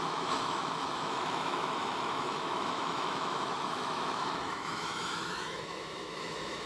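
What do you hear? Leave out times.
Handheld gas blowtorch burning with a steady hiss.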